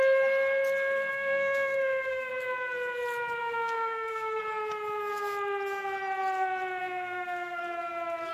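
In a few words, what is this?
siren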